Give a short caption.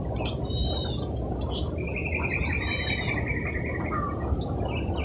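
Swamp-side ambience: a steady, high-pitched insect buzz.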